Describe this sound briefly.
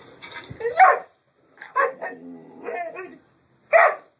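English Mastiff puppies squabbling over a bone.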